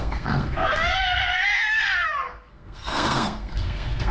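Frightened, fractious domestic cat yowling as it is restrained and lifted from its carrier: one long drawn-out yowl that rises and then falls away. A short hiss follows, and another yowl starts near the end.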